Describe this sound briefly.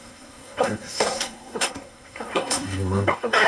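Steel three-jaw chuck being fitted onto a milling machine spindle: a string of irregular metal knocks and clinks.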